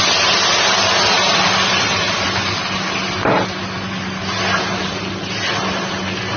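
Water poured into a hot wok of oil, cumin seeds and garlic, setting off a loud hiss and sizzle that starts suddenly and slowly dies away. A single short knock sounds about three and a half seconds in.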